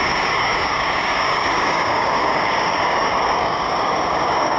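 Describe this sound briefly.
Distant Airbus A330 jet engines running as the airliner taxis onto the runway: a steady rushing hiss with a thin high whine, swelling and easing a little.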